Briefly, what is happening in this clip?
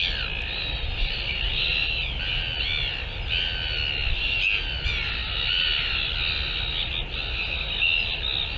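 Many birds calling and chirping together, with short overlapping chirps and gliding calls throughout.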